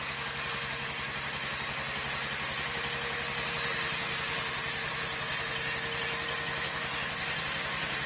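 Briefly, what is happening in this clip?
Large sawmill band saw running and ripping lengthwise through a big log as it is fed along the saw table, a steady machine drone with a motor hum underneath.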